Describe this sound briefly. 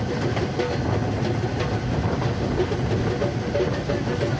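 Passenger train running across a steel-girder bridge: wheels rattling and clattering on the rails, heard from an open carriage doorway.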